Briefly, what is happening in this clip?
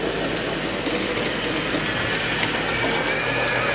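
Model trains running on a layout: a steady whirring rattle of small electric motors and wheels on track.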